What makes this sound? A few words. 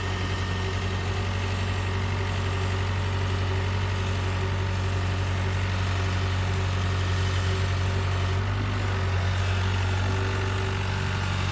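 excavator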